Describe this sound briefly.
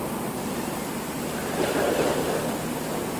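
Wind buffeting the microphone in irregular low gusts over a steady outdoor hiss.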